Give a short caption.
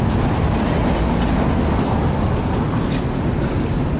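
Steady low rumble of wind on the microphone and rolling noise from a bike moving along a sidewalk, with a few light clicks and knocks along the way.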